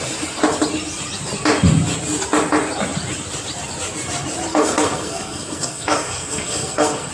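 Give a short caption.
Chalk writing on a chalkboard: short, sharp taps and scrapes as letters are written, about ten strokes at irregular spacing.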